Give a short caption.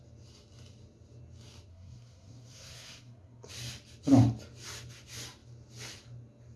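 Hands rubbing and wiping along a plastic cake board, clearing off excess whipped cream, in short rasping strokes.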